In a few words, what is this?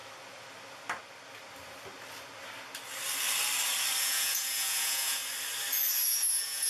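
rotary tool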